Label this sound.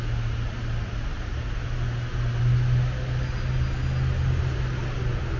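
road traffic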